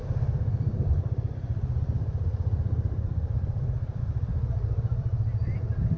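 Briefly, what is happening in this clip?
Motorcycle engine running steadily under the rider in slow town traffic. Indistinct voices come and go over it.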